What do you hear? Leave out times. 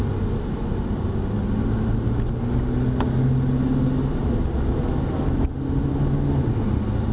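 McLaren 12C's twin-turbo V8 running at low, fairly steady revs, heard from inside the cabin.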